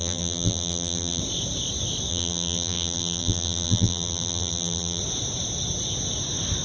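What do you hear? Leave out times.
Steady chorus of crickets and other insects trilling at two high pitches, the lower one pulsing.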